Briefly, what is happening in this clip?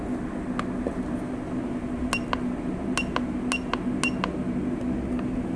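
Sharp clicks of a hand-held automotive scan tool's buttons being pressed as the cursor is stepped down its live-data list, about ten in all, most in quick pairs, over a faint steady hum.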